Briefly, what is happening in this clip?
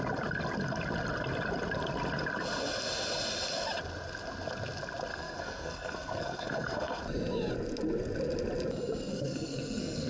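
Muffled underwater noise from a camera's housed microphone: a steady rush and gurgle of moving water, changing in tone abruptly a few times.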